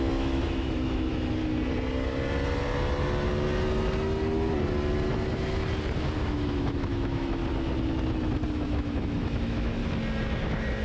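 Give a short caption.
Aprilia Tuono V4 1100's V4 engine, Stage 3 tuned, pulling and easing off on the throttle while riding, its note rising and falling over and over.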